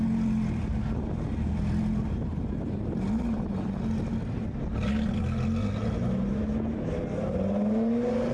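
Lamborghini Gallardo's V10 engine idling with a steady drone, then revving up with rising pitch as the car pulls away near the end.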